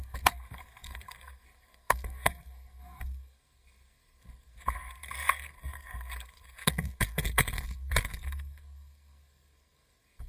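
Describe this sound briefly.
Knocking and clicking as a player moves with an airsoft rifle against a wooden window frame and shutter.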